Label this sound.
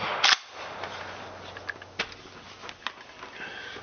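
rifle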